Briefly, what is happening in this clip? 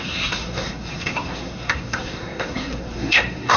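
Scattered small clicks and light metallic clinks of hands working at the wiring and parts inside an opened microwave oven and picking up multimeter test leads.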